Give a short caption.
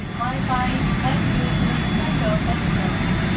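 Steady airliner cabin noise inside a Boeing 777-200.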